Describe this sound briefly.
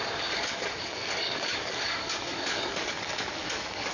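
Jet engines of a twin-engine Sukhoi Flanker fighter passing on landing.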